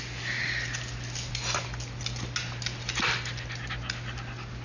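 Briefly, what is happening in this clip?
A dog panting.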